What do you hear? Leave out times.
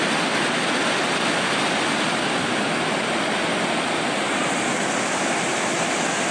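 Ocean surf: waves breaking and foam washing up the sand in a steady, unbroken noise.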